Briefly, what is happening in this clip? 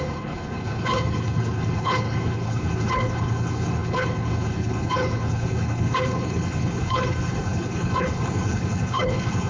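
Inside the cab of a 1991 Chevy C-1500 pickup at about 45–50 mph: a steady engine and road drone.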